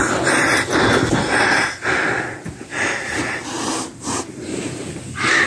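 A small dog sniffing and snorting as it hunts for an ice cube in the carpet: short, irregular breathy puffs, quieter in the second half, with one more near the end.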